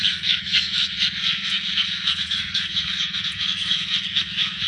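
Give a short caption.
A dense chorus of frogs calling, many rapid pulsing calls overlapping without a break, over a low steady drone.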